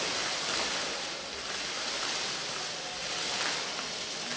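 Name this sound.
hall ambience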